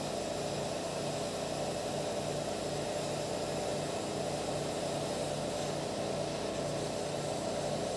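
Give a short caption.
Metal cutting torch burning through the sheet-steel wall of an oil tank: a loud, steady hiss.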